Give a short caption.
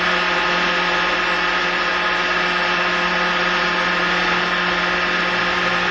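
Sling tensile test machine running with a steady, even hum while it pulls a wet nylon sling under rising load.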